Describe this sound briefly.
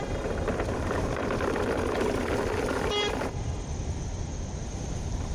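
Vehicle horn honking.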